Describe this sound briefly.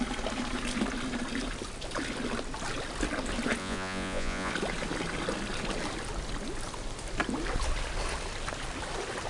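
Water trickling steadily from a bamboo pipe into a bamboo pool full of water.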